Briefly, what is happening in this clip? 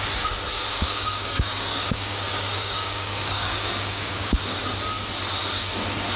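Syringe assembly machine running: a steady hiss and low hum, with scattered sharp clicks from its mechanisms.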